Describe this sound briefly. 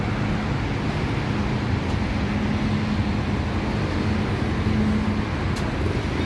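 Steady city road traffic noise: a continuous rumble of vehicles on the roads and flyover below.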